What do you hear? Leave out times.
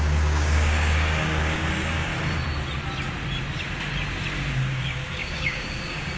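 Outdoor ambience: a steady low hum.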